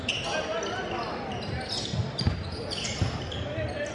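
Basketball game sounds in a large echoing gym: sneakers squeaking on the court and a ball bouncing a few times about two seconds in, over crowd chatter.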